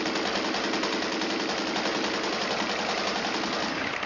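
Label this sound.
machine gun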